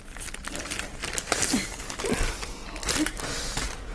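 Packaging crinkling and rustling as it is handled while a parcel is unwrapped, in uneven spells with small crackles.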